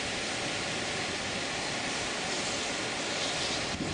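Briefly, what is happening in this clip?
Steady rushing of a fast mountain creek running high through rapids.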